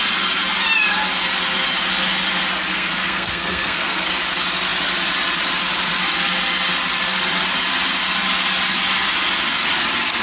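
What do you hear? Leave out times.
Robot vacuum cleaner running steadily, its motor humming and brushes whirring, with a few faint knocks.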